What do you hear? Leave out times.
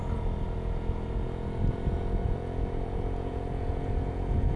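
Small scooter engine running at a steady pitch while it tows a motorcycle whose own engine is dead, over a gusty low rumble.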